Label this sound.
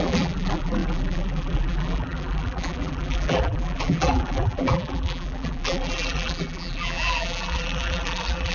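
fuel nozzle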